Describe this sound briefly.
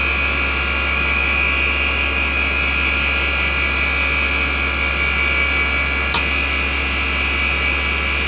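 NEC D3711 170 MB 3.5-inch IDE hard drive under a Speedsys benchmark, its 4,090 rpm spindle giving a steady whine throughout.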